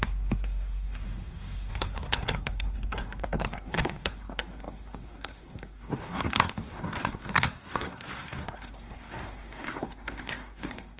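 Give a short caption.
A puppy rummaging with its head inside a plastic bag of dry dog kibble: dense crinkling of the bag and crunching of kibble, a run of short irregular clicks and crackles.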